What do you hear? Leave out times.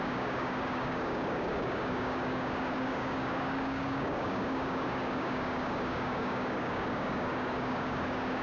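Electric motor and propeller of a ParkZone F4U Corsair RC plane in flight, heard from a camera on the plane itself: loud rushing noise with a steady propeller hum that wavers slightly in pitch.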